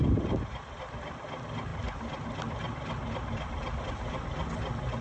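Crane engine running steadily as the crane hoists the boat, a low continuous rumble with a brief louder low surge right at the start.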